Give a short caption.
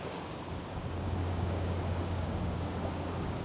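Steady outdoor rushing noise of moving river water and wind in the trees.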